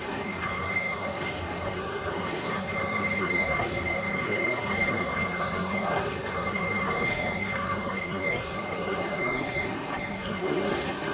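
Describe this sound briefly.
Multi-colour rotary label printing press running steadily.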